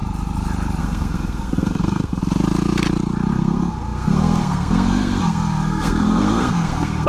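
Dirt bike engine under hard riding, its pitch climbing and dropping again and again as the throttle is worked through gear changes. Near the end the engine sound drops away sharply for a moment.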